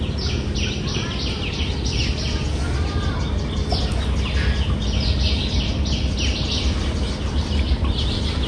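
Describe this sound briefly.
Small birds chirping in repeated quick runs of high notes over a steady low background rumble.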